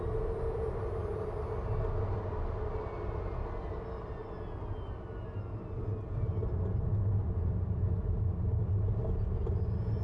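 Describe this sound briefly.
Tesla Model 3 Performance on the move: steady tyre and road noise with a low rumble and a constant hum, and no engine sound.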